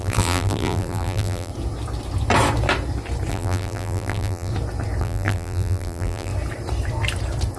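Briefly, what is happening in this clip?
A metal spoon basting stewed chicken in a frying pan, knocking and scraping against the pan now and then.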